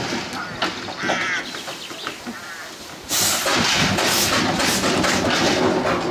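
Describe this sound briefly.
Steam road roller running as it crawls across a small bridge towing a wooden living van.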